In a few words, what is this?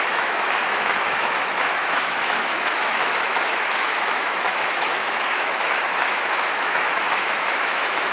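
applause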